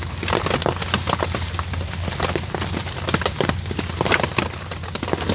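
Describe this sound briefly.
Small campfire of split kindling sticks crackling, with irregular sharp snaps and pops.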